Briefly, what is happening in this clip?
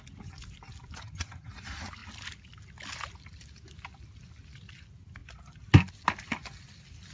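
Bare hands squelching and sloshing in wet mud and shallow muddy water.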